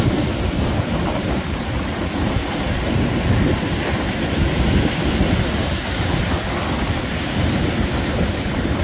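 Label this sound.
ocean waves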